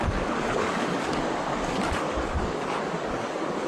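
Shallow rocky stream rushing steadily, with a few short splashes and knocks as people wade through it.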